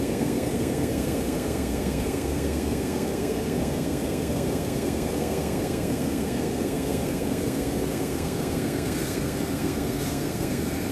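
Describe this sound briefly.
Vehicle engine running steadily, a low continuous drone, heard from inside a vehicle's cabin.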